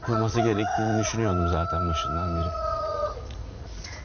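A rooster crowing once: a long call that rises, then holds a slightly falling note for nearly two seconds and stops about three seconds in.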